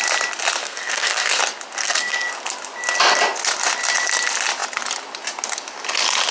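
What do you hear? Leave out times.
Clear plastic bag crinkling as it is handled and opened.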